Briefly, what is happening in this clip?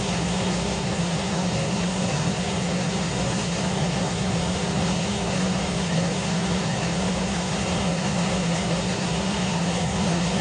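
Bus's onboard engine-driven generator set running at a steady speed, its clogged fuel filter, the cause of its trouble, just cleared of debris.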